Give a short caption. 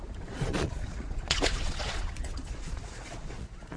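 Wind on the microphone and water against the hull of a small boat drifting at sea, a steady low rumble.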